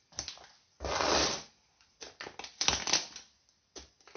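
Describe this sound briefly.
Broken plastic pieces of a toy train crunching and cracking under Nike Air Force 1 sneaker soles.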